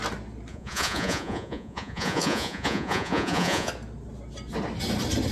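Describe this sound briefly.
A spoon clinking and scraping against a glass mixing bowl while scooping meringue onto a parchment-lined baking tray: a string of irregular sharp clicks and knocks with soft rustling and scraping between them.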